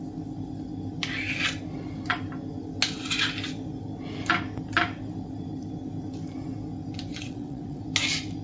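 A small metal spoon scraping and clinking against a small glass jar and a glass bowl as thick ground-rice paste is scooped from one to the other. There are several short, irregular scrapes over a steady low hum.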